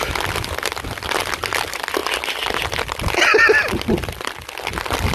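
Rain pattering close to the microphone: dense, irregular light taps and crackles, with one short louder sound about three seconds in.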